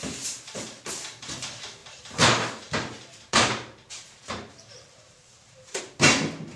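Household cleaning noises: a run of about eight short, irregular knocks and scraping rustles as things are brushed and handled, the loudest about two, three and five and a half seconds in.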